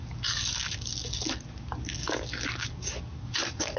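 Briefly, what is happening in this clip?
Close-miked crunching and chewing of crispy fried chicken: many sharp crunches in quick succession.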